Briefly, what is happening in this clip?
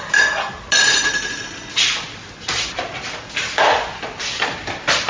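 Kitchen clatter.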